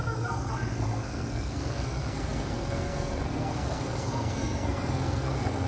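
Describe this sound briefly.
Several large combine harvesters' diesel engines running together in a steady drone, with voices heard at times over them.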